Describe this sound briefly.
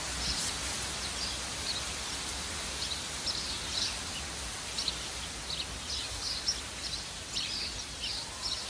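Outdoor ambience of songbirds chirping and twittering in many short, high calls over a steady background hiss and low rumble.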